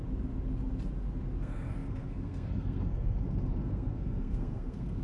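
Steady road and engine rumble inside a moving car's cabin, with a steady low hum.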